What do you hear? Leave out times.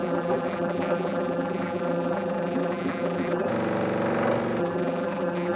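A steady buzzing drone of many layered tones from the 16mm projector's optical sound, reading the hand-scratched and taped film.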